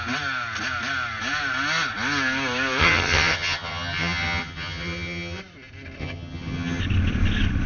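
Yamaha YZ125 two-stroke dirt bike engine revved in quick repeated blips, then pulling away with a rising pitch and holding steady. About five and a half seconds in it drops off sharply, and a lower, rougher rumble follows.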